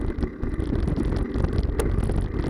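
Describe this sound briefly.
Steady wind buffeting the microphone and the rumble of wheels rolling over sidewalk paving while riding along at speed, loud and unbroken.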